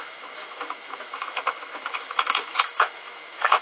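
Small metallic clicks and taps as the jaws of a slide hammer seal puller are worked into the seal bore of a Ford power steering box, with louder clicks about three seconds in and again near the end.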